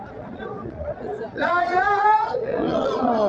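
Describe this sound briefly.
Crowd chatter.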